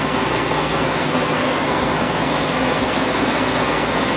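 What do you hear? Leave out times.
A truck's hydraulic dump hoist being raised under the silage box with the engine running.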